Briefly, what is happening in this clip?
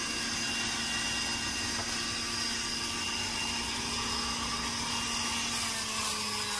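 Electric centrifugal juicer running with a steady motor hum as aloe vera gel is pushed down its feed chute.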